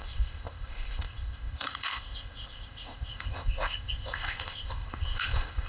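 Domestic chickens clucking faintly, with a few sharp clicks or knocks: two close together about one and a half seconds in, another near the end. A low rumble runs underneath.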